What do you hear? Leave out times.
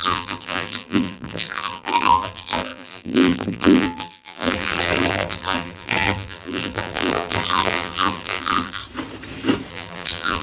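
Hard ice cubes crunched and chewed between the teeth: a dense, uneven run of sharp cracks and crunches as the ice breaks up, with a couple of short pauses.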